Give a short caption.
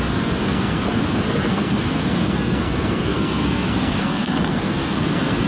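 Mountain stream rushing steadily over boulders and a small cascade into a pool, a continuous rush of water heaviest in the low end.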